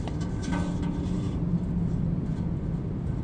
Hřbitov, Václavice, Provodov-Šonov, Czechia - Zvuk z vnitřku plechové konve před kostelem
Dějiště sněmu v r. 1068 a bitvy v r. 1866. Důležitá krajinná dominanta. Filiální kostel svatého Václava na Dobeníně / Václavicích. Od roku 1259 kostel označen jako farní, raně gotická stavba s klenutým presbytářem, kružbovými okny presbytáře a sanktuářem. V 16. století opodál kostelíka vznikla rustikální zvonice goticko-renesančního vzhledu. Na přelomu 18. a 19. století zřízena dřevěná kruchta, pravděpodobně v té době přestaveny i předsíň a sakristie a dnešní krov. Poté byl ohrazen hřbitov. Nahrávka ze zavěšené konve na zalévání květin na hrobech. poměrně silný vítr je slyšet v okolních stromech.
Severovýchod, Česko, 1 August